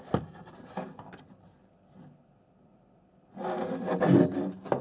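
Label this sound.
handling noise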